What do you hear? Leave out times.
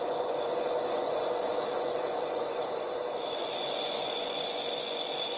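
Cylinder-boring machine cutting inside a cylinder of a Kia/Hyundai G4KE engine block, turning out the old liner.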